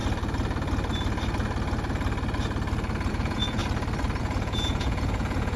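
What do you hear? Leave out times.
Tractor engine running steadily while pulling a mulch-film laying machine through a field bed, with scattered light ticks over the engine sound.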